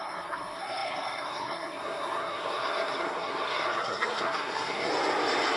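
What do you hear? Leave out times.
Citilink Airbus A320 jet airliner on landing approach passing overhead.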